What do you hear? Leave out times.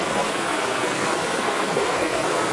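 Mountain stream water running steadily over a small rock cascade into a shallow pool.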